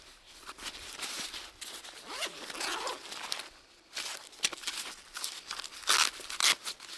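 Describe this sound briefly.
Wood being cut and worked with hand tools: irregular rasping, tearing strokes.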